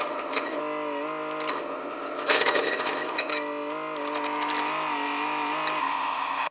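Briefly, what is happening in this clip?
Yanmar mini excavator's diesel engine running steadily, its pitch sagging and recovering again and again as the hydraulics take load while the bucket digs a trench through turf.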